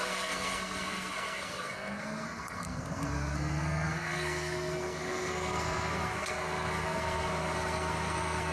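Ford 6.0 L Power Stroke V8 diesel of a 2006 F-550 running with the PTO engaged. About one and a half seconds in its speed rises, settling a couple of seconds later at a higher steady pitch, with a whine rising alongside.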